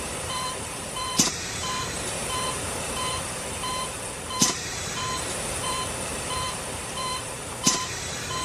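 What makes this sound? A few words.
patient monitor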